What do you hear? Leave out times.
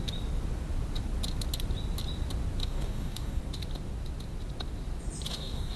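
Wood pigeon pecking seed from a plastic feeder tray: irregular sharp taps and clicks of its beak, over a steady low rumble.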